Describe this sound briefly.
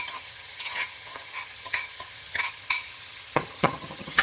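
Beef slices and vegetables sizzling in a frying pan while a metal spoon stirs them.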